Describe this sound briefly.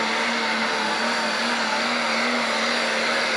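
Turbocharged diesel engine of a Case IH Pro Stock pulling tractor running flat out under the load of a weight-transfer sled.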